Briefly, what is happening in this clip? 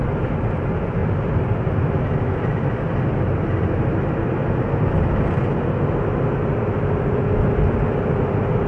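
Car driving on a city road, heard from inside the cabin: steady engine and tyre noise.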